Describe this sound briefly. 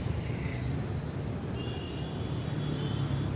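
Steady road traffic: auto-rickshaws, cars and motorbikes driving past with a continuous hum of engines and tyres.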